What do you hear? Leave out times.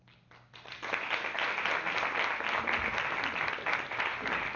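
Audience applause.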